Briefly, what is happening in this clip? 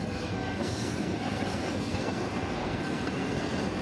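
Double-stack intermodal well cars of a freight train rolling past at speed, steel wheels running loudly on the rails.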